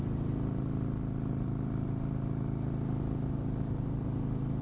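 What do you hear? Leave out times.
Harley-Davidson Fat Boy S V-twin engine running steadily at an even cruising speed on the road, with no revving.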